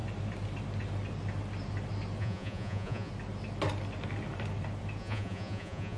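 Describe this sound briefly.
Black slotted ladle knocking and clicking now and then against a steel stock pot and a metal plate as boiled fish pieces, shallots and lemongrass are scooped out of the broth. A steady low hum runs underneath.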